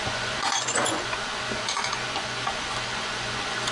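A 10 mm wrench clicking against the handle nut and metal handle of a Shimano TLD 10 lever-drag fishing reel as the handle is fastened: a few light metallic clicks in small clusters, about half a second in and again about two seconds in, over a faint steady hum.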